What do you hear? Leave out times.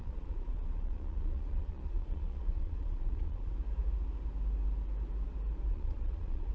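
Steady low rumble of background noise, with a faint hiss above it.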